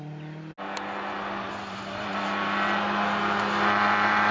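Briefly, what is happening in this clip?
Rally cars driven hard through a tarmac corner one after another.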